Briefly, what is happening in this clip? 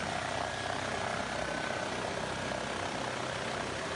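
High-pressure water jets from a Mosmatic Hurricane PRO Z underbody washer hissing against a truck's chassis and the pavement.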